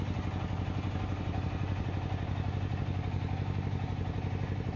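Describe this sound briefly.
A sawmill's engine idling steadily, running with no log in the saw.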